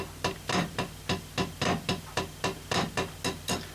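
Drumsticks playing flam paradiddles on a drum practice pad: a steady run of dry taps, about four a second, with a louder flammed accent landing about once a second.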